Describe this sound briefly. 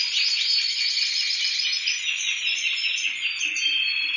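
Spanish timbrado canaries singing in cages, a few at once: fast, clean, metallic rolling trills.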